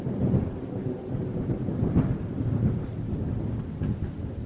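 Rumbling thunder over steady rain, easing off slightly near the end.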